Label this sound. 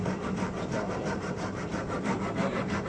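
hand saw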